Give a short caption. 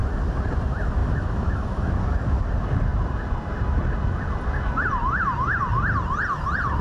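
Convoy escort sirens sounding over steady traffic and engine noise.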